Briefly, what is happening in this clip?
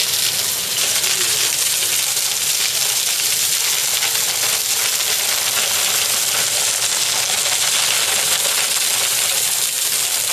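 Water from a hose spraying over an Asian elephant, a steady hiss and patter of spray hitting her wet hide and the ground.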